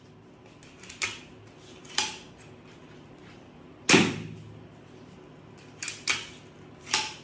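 Alligator II crossbow with a DA01 magazine being shot: one loud sharp snap of the string release about halfway through, with lighter clacks of the cocking and loading action before and after it.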